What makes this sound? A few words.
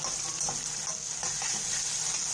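frying pan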